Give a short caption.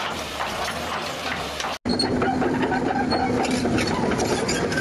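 Tracked excavator diesel engines running, with dense clanking and knocking.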